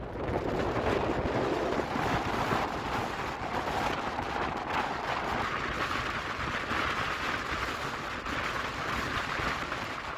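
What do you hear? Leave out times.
Express train running at speed, heard from on board: a steady rush of wind with dense wheel-on-rail clatter.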